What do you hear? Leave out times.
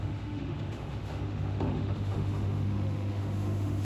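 Steady low electric hum of a running potter's wheel as wet clay is drawn up into a vase, with faint soft wet sounds from the clay under the hands.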